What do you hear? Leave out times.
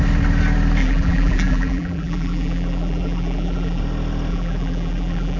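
John Deere 1025R compact tractor's three-cylinder diesel idling steadily.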